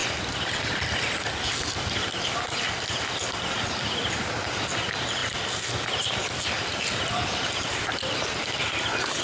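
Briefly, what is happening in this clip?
Two baby macaques chewing and biting apple slices: faint, irregular small crunches and wet clicks.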